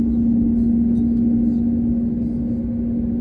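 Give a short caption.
Airbus A320neo's engines heard inside the cabin: a steady hum over a low rumble.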